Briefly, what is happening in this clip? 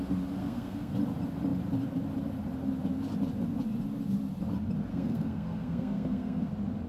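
Truck engine running steadily while driving, heard from inside the cab as a continuous low hum with road noise.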